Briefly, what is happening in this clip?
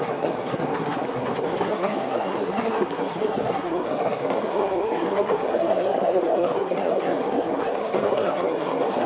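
A 750 mm narrow-gauge steam-hauled passenger train running, heard from a coach's open end platform: a steady rumble and rattle of wheels and coaches on the track.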